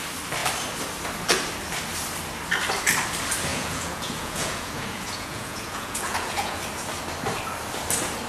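A sponge paint roller being washed in a steel saucepan of water: water sloshing and dripping, with a few sharp clicks of a kitchen utensil against the roller and pan.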